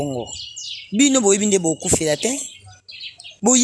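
A woman speaking in short phrases with a brief pause about three seconds in, and faint bird chirps in the background.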